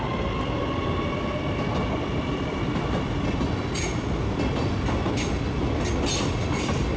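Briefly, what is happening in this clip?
CRH1A-A high-speed electric train pulling away. Its Bombardier IGBT-VVVF traction equipment gives a whine that rises in pitch as it accelerates, over a steady rail rumble.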